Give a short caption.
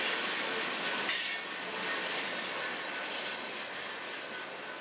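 Freight train boxcars rolling past.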